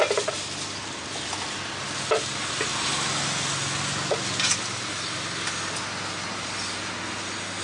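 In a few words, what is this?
traffic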